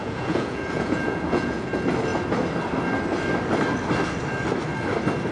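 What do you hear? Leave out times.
Freight train of covered hopper cars rolling past at close range: steady wheel-on-rail rumble with clickety-clack over the rail joints. A steady high-pitched tone runs under it throughout.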